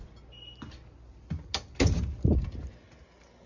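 An exterior door being handled: a few sharp latch clicks about one and a half seconds in, then several loud thuds as the door swings open and bangs.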